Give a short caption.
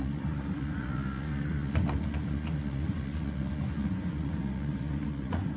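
Kobelco SK140SR excavator running steadily while levelling soil with its tiltrotator bucket.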